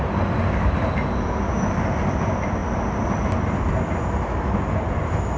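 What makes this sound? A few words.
electric locomotive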